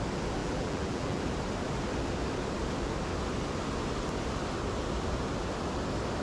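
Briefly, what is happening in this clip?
Steady, loud rush of running water.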